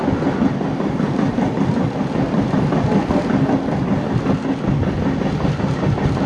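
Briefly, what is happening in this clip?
Heritage passenger carriages' wheels running on the rails, heard from an open window inside the moving train: a steady rumble with close-packed clicks from the wheels.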